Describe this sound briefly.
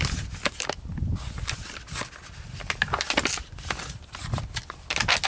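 Paper pages of a car owner's manual rustling and flapping as they are leafed through by hand, an irregular run of short rustles and soft taps.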